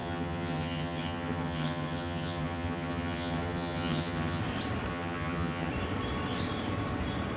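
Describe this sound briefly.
Tropical forest insect chorus: a steady, high-pitched continuous drone.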